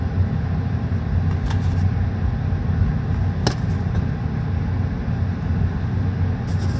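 Steady low rumble, with a few light clicks as a Pokémon trading card is handled and flipped over, the sharpest about three and a half seconds in.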